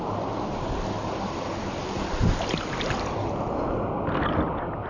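Pool water sloshing and lapping against a waterproof camera at the surface, heard as a muffled rush, with a dull knock about halfway through and a few small splashes near the end.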